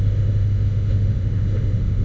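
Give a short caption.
A vehicle engine running steadily at low revs while the tow vehicle backs a boat trailer down the ramp.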